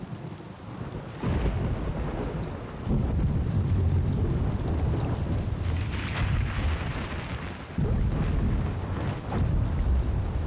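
A rainstorm: steady rain with rumbling thunder that swells up suddenly about one and a half seconds in, again at about three seconds and again near eight seconds.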